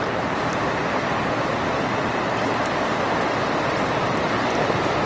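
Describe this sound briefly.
Steady rush of wind on the microphone and flowing river water, under a low, even drone from the passing lake freighter Algoma Buffalo's engines.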